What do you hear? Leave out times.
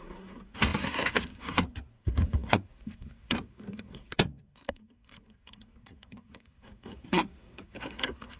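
Ratchet with a 10mm deep socket clicking and metal clinking while the negative battery terminal clamp is loosened.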